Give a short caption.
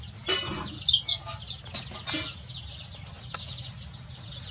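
A brood of young chicks peeping constantly around a mother hen.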